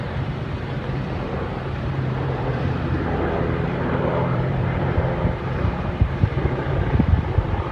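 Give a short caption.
Firefighting helicopter's rotor and engine running steadily as it flies over the fire, a continuous low hum that swells and eases slightly as it moves.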